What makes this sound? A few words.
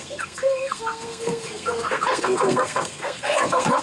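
chicken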